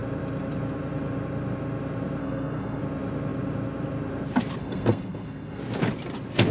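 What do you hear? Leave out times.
John Deere 9500 combine running steadily at a constant pitch, heard from inside its cab.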